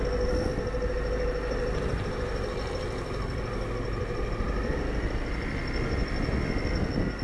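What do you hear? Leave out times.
Motorcycle being ridden, its engine running under a heavy wind rumble on the microphone.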